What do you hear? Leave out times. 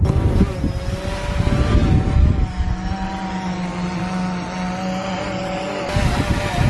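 DJI Phantom 4 quadcopter's motors and propellers spinning, a steady hum of several pitches that wavers slightly, with bouts of low rumble.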